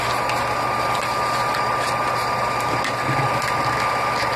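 A trading-card blister pack of cardboard and plastic being bent and pried at by hand: a few sharp clicks and crinkles, the loudest about a second in and about three seconds in, over a steady hiss with a faint high hum.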